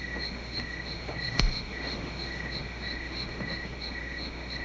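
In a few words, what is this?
cricket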